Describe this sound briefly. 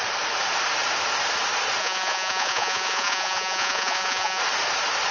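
Small waterfall splashing down a rock face into a pool: steady rushing water.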